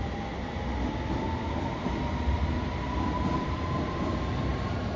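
London Underground S Stock train pulling out past the platform: steady wheel and body rumble under a traction-motor whine that rises slowly in pitch as the train gathers speed.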